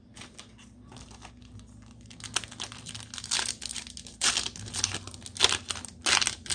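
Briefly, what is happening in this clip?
A Pokémon 151 booster pack's wrapper being torn open and crinkled by hand.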